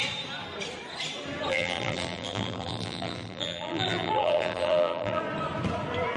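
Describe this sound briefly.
Live basketball game sound in a large hall: a basketball bouncing on the hardwood court amid sneaker squeaks and indistinct players' voices, with repeated sharp bounces throughout.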